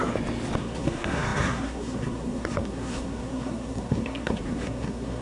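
A few faint, scattered clicks and light taps over a steady low hum.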